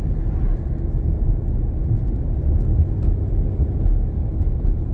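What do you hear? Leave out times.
Car driving along at moderate speed: a steady low rumble of engine and tyres on the road.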